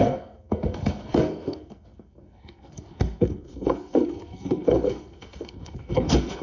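Plastic DVD cases being slid and knocked one after another into a cardboard box set, an irregular run of clacks and thuds.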